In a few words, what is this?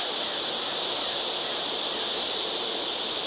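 insects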